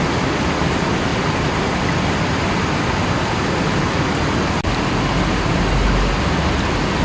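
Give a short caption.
Rocky mountain river rushing over and around boulders: a steady, unbroken rush of flowing water.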